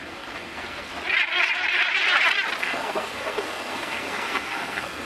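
Northern gannets calling harshly as they jostle on the water, with splashing and the wash of the sea. The loudest stretch of calling comes about one and a half seconds in and lasts a little over a second.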